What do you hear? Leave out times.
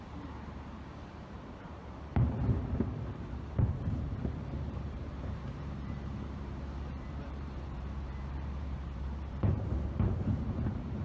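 Aerial firework shells bursting.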